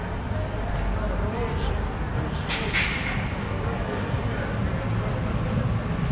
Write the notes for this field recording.
night ambience at landwehrkanal, berlin, wind.